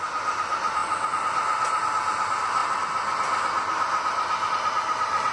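Model diesel locomotive and its train running along the track onto a trestle: a steady whirring rumble with a quick, regular pulse.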